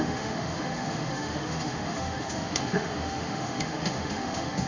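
Hands kneading and rolling soft chenna dough into a ball on a ceramic plate: faint squishing, with a few light clicks about three seconds in, over a steady background hum.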